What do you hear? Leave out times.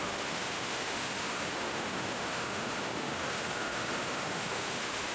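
Würth Top Gun tornado-type compressed-air cleaning gun blasting air and engine cleaner.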